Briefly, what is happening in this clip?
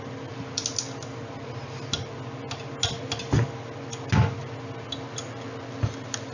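Socket ratchet clicking as bolts are run down into an aluminium motorcycle engine cover, with scattered light clicks and several sharper metal knocks.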